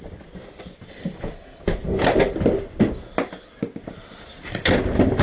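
An emptied fridge cabinet being heaved upright: clusters of knocks, bumps and scrapes as it is tipped and set down, loudest from about one and a half to three seconds in and again about four and a half seconds in.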